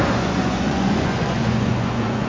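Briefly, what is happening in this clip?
Two motorcycles, a 2016 Kawasaki Z250 and a 2013 Honda CBR1000RR, idling steadily.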